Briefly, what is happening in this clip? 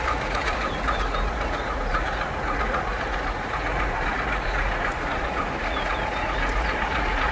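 Diesel-electric locomotive running as it moves slowly with its wagons, heard from a distance, with steady rail clatter and ticking from the wheels.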